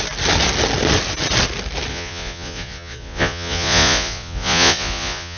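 Paper booklets and their wrapping crinkling and rustling as they are handled and pulled out, in irregular handling noises that are loudest near the start and again about three and a half and four and a half seconds in, with one sharp click in between.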